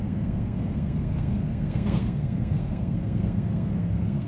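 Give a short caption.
Cabin noise of a Scania OmniLink CK230UB city bus under way: steady engine and drivetrain rumble through its ZF 5HP504C automatic gearbox, overlaid by the air-conditioning blowers.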